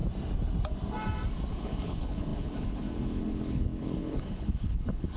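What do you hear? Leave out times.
Road traffic.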